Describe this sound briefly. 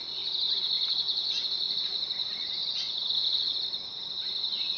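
Loud, steady, high-pitched drone of insects in the forest canopy, with many short, falling bird chirps scattered through it.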